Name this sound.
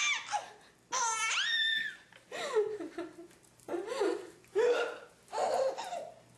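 baby laughter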